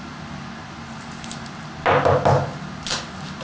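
Trading cards being handled on a padded table: two quick knocks about two seconds in and a third about a second later.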